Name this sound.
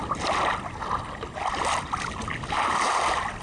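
boat wake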